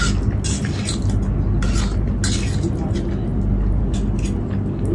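Eating sounds from a noodle meal: a utensil clinking and scraping against a plate or bowl in several short, irregular sounds over a steady low hum.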